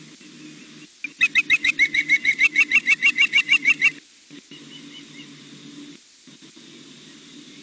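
Juvenile osprey giving a rapid run of high, upslurred chirps, about six or seven a second for nearly three seconds, starting about a second in. A faint low hum lies underneath.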